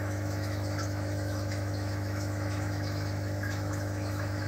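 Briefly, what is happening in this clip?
Aquarium sump filtration and aeration running: a steady low pump hum under faint water trickling and bubbling.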